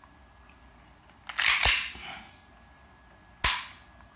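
Sharp metallic clacks of a 1911-style airsoft pistol being dry-fired, the hammer falling on a homemade firing pin: a quick pair about one and a half seconds in and a single one near the end.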